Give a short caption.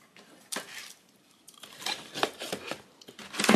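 Irregular crisp crunching and crackling as a chicken-shaped ice cream piece with a crunchy coating is bitten and chewed.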